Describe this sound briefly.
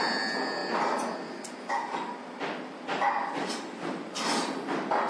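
Irregular, repeated metal clanks and knocks from work on the steel climbing frame of a concrete placing boom.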